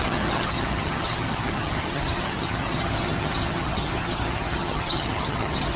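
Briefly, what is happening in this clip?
Small birds chirping in the background, many short high calls over steady background noise.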